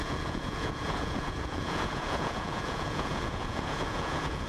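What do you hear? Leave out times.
Sport motorcycle engine running steadily at road speed, heard on board, its pitch drifting slightly up and down through the curves, with heavy wind rush on the bike-mounted camera's microphone.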